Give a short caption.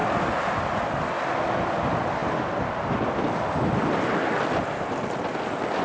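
Motorway traffic passing.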